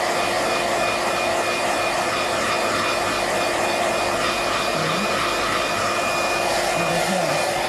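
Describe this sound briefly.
iTeraCare terahertz wand's built-in fan blowing warm air, a steady whir with a constant hum.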